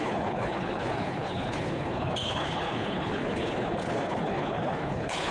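Badminton rally in a large hall: about five sharp hits of racket on shuttlecock, the sharpest near the end, with a few brief shoe squeaks on the court floor. Under it runs a steady murmur of the hall.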